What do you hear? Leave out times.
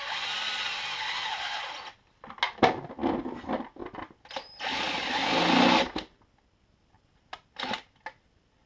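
Cordless drill boring a 20 mm hole through a generator's plastic side cover.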